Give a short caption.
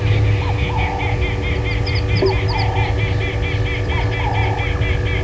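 Frogs calling.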